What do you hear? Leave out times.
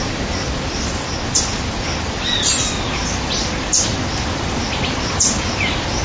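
Birds chirping over a steady background hiss.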